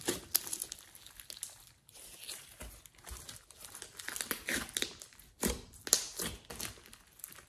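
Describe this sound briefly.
Thick mixed slime being squeezed, stretched and folded by hand, giving dense, irregular crackles and squishes of trapped air.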